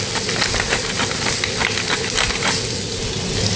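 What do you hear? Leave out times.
Clarified butter and olive oil sizzling in a hot frying pan with morels, green asparagus and onions, with many short sharp crackles and pops.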